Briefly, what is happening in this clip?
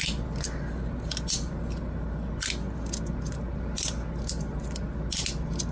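Double-sided magnetic fidget slider clicking as its plates are slid and snap from one magnet position to the next while being laddered in the hand.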